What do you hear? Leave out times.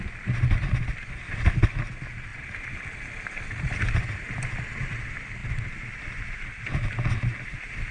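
Mountain bike riding a rough trail: wind buffeting the microphone in gusts, with knocks and rattles from the bike over bumps.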